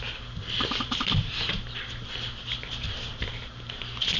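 Livestock guardian dog puppies scuffling over a sock on a wooden floor: claws clicking and paws scrabbling on the boards, with louder knocks about a second in and near the end.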